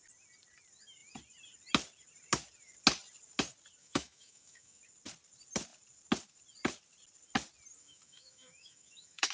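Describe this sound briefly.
A man working in the branches of a small tree.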